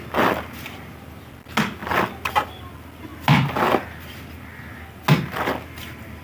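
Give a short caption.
Mason's steel trowel throwing cement mortar onto a brick wall for the first rough plaster coat.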